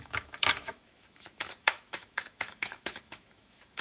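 A tarot deck being shuffled by hand: a quick, irregular run of crisp card snaps and flicks.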